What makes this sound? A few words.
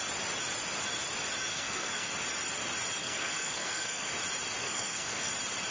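angle grinder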